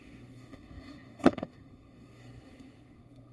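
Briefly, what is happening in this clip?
Light taps and clicks of small plastic figures and their plastic clips being handled and set down on a tabletop.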